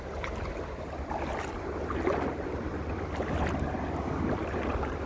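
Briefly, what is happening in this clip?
Small sea waves lapping and splashing against shore rocks in irregular surges, with wind rumbling on the microphone.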